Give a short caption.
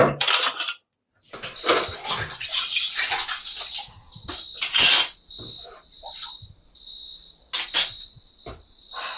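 Ceramic cups and plates clattering and knocking together in a plastic washing basin as they are washed by hand, in bursts.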